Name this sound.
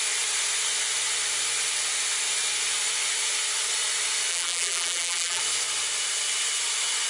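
belt grinder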